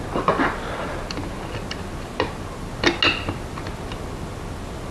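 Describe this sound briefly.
Scattered metallic clicks and small knocks of a socket wrench working the screws on the back of a removed car alternator, undoing its brush holder.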